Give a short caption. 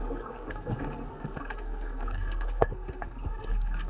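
Scuba diver breathing underwater.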